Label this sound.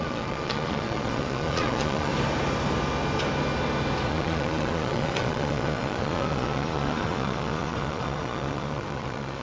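excavator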